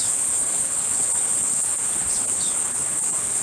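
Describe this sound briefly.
A chorus of insects, typical of summer cicadas, buzzing steadily in a high band.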